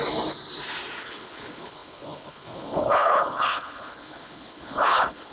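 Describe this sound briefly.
Pressure washer spray from a short trigger gun, hissing as the jet of water hits a car wheel and tyre.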